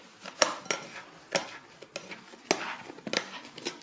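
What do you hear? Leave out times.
A plastic bowl scraper scraping and knocking against the sides of a glass mixing bowl while folding a sticky bread dough.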